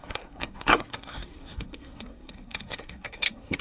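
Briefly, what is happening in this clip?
Metal clinking, clicks and knocks of hands and tools working loose the bolts and switch box of a conventional sewing-machine motor under an industrial straight-stitch table.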